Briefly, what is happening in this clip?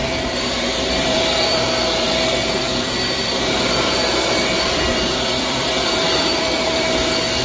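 Shark Navigator upright vacuum cleaner running on carpet: a steady motor whine over the rush of suction.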